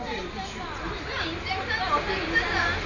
Jinzhou St., Zhongshan Dist. - In the Street
Walking through the streets, Traffic Sound, Motorcycle sound, Various shops voices, Binaural recordings, Zoom H4n + Soundman OKM II